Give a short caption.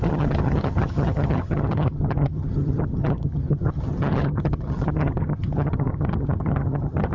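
Heavy wind buffeting the microphone of a camera carried on a galloping racehorse, with the horse's hooves thudding on turf underneath, steady throughout.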